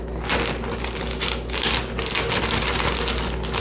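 Plastic zipper storage bag crinkling as it is pulled open and handled, a steady run of small crackles.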